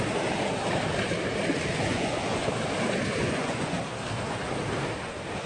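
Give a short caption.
Small river waves washing up onto a sandy shore, with wind buffeting the microphone.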